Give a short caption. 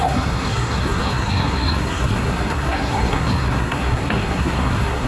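Outdoor background noise: a steady low rumble.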